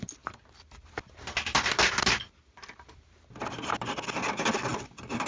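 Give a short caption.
An electric disc sander runs with a workpiece pressed against it.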